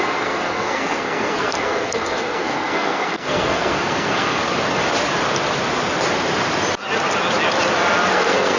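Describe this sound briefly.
City street noise from road traffic, broken by abrupt cuts.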